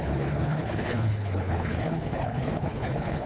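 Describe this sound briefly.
Volvo estate banger car's engine heard from inside its stripped-out cabin, rising and falling in pitch again and again as the throttle comes on and off.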